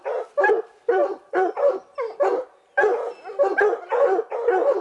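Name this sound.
hound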